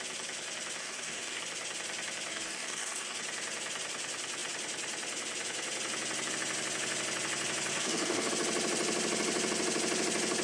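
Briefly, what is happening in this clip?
Antique model steam engine (c. 1896) running on compressed air, a rapid train of exhaust beats over a steady hiss of air.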